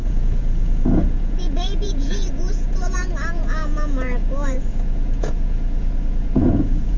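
Car engine idling, heard inside the cabin: a steady low hum with a regular pulse. Two dull thumps, one about half a second in and one near the end.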